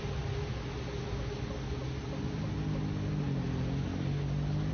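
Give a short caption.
Street traffic on wet roads: vehicle engines running under a steady hum, their notes rising and falling as vehicles pull away and accelerate.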